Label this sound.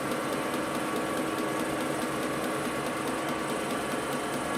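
milling machine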